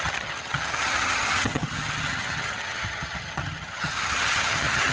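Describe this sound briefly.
Fireworks display.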